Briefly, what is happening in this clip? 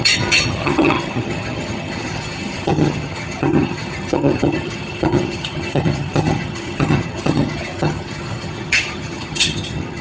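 Heavy butcher's chopper chopping goat meat and bone on a wooden log block.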